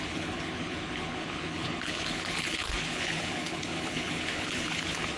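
Bubble wrap crinkling and crackling as it is pulled off a replica championship belt, with one sharp knock a little past halfway.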